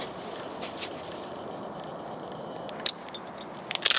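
Handling of a nylon Cordura belt pouch: light rustling and faint clicks over a steady background hiss, with one sharper click about three seconds in.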